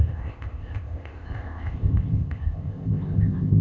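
Distant voices and chatter of players and spectators around a baseball field, with a low rumble that grows louder about halfway through.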